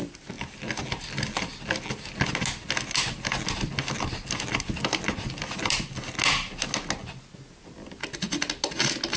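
Ratcheting ring spanner clicking in quick runs as it is swung back and forth, turning a bolt locked with two nuts that drives an M5 threaded insert into an oak board, with a few sharper metal clicks along the way.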